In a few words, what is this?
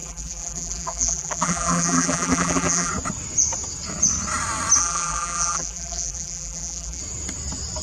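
insects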